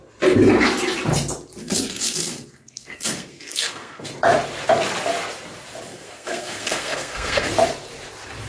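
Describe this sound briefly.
A sponge scrubbing the wet, soapy surface of a bathtub, with water splashing and a few sharp knocks along the way.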